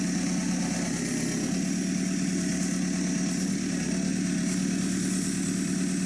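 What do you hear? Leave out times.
Diesel engine of a JCB 3CX backhoe loader running steadily while the backhoe digs soil.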